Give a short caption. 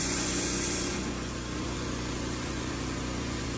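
Direct-drive gas pressure washer running steadily, its engine note under the hiss of the high-pressure water jet from the wand.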